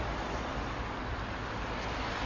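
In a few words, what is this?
vehicle engine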